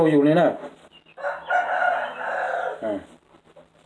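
Rooster crowing once at close range: a harsh call of about two seconds starting one and a half seconds in, ending with a short falling note.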